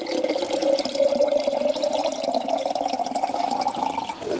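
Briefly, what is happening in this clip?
Tap water running into a glass jar of old painting oil, the tone rising steadily as the jar fills.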